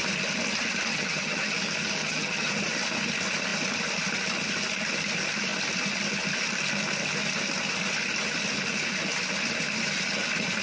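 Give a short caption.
Steady rush of running water in a koi pond.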